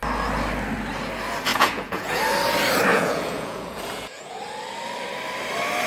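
Traxxas X-Maxx RC monster truck's brushless electric motor whining, its pitch rising and falling as it speeds up and slows, then climbing steadily near the end, over a steady rushing noise.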